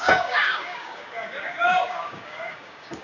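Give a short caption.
Voices calling out in the arena.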